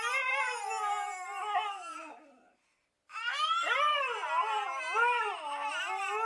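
A husky howling and 'talking': one long howl slowly falling in pitch, then after a short pause a second, wavering howl that bends up and down in pitch like talking.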